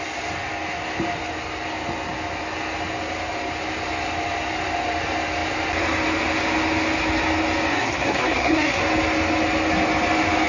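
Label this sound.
band saw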